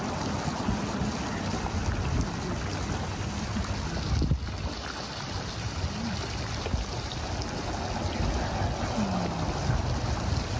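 Wind buffeting the microphone, over the steady wash of water in a shallow outdoor wading pool.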